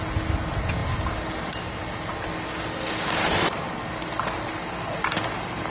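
Giant-slalom racer's skis carving across hard-packed snow: a steady scraping hiss that swells into a louder rasp for about half a second just after two and a half seconds in. A few sharp clicks come later.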